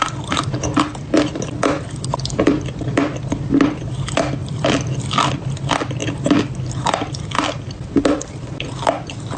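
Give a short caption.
Close-up crunching and chewing of dry edible chalk.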